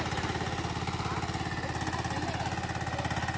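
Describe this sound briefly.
Kohler Lombardini single-cylinder diesel engine of a walk-behind rotary power weeder running steadily under load with a fast, even knock, as its rotary tines churn dry soil.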